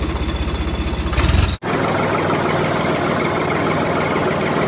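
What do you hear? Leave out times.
Tractor engine sounds cut together in several pieces, running and revving.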